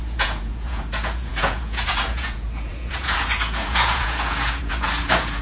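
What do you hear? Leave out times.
Hand-handling noise: scattered soft rustles and scrapes.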